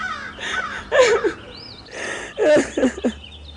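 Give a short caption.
Crow cawing several times with harsh calls.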